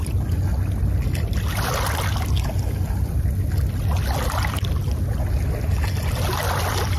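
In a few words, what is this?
waves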